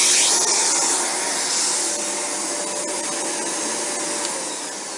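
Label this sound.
vacuum cleaner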